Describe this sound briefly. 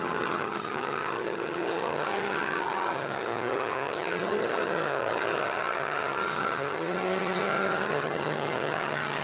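Several small-engined autocross cars of the up-to-1600 cc standard class racing together on a dirt track, their engines revving at once with pitches climbing and falling as they accelerate and shift.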